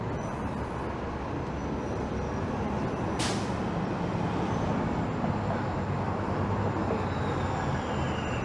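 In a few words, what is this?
bus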